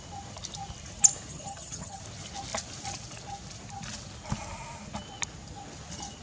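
An animal's soft call repeated steadily about two and a half times a second, with a few sharp clicks or snaps over it, the loudest about a second in.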